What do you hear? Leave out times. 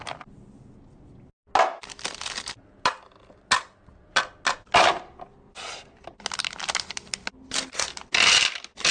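Candy being unwrapped and laid into a plastic divided tray: cellophane packaging crinkling and tearing, and small candies clicking and clattering onto the plastic. The sounds come in short, sharp bursts.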